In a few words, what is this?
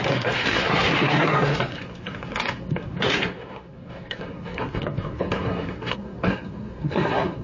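tater tots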